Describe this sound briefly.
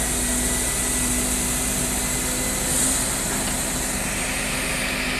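Diesel engine of a Volvo crawler excavator running steadily under load.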